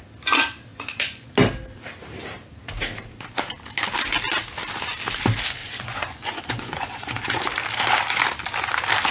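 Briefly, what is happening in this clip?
Trading card pack wrappers being torn open and crinkled, with scattered clicks and taps of cards being handled.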